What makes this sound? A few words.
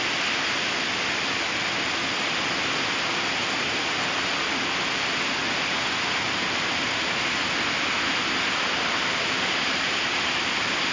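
rain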